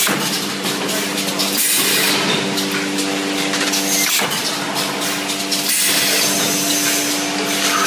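Automatic blister card packaging machine running with a steady hum, cycling about every four seconds: a sharp clack three times, with a hiss of about a second between the clacks twice.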